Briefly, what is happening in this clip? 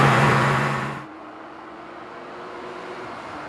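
1973 Porsche 911 Carrera 2.7 MFI's air-cooled flat-six with mechanical fuel injection, driven hard under load.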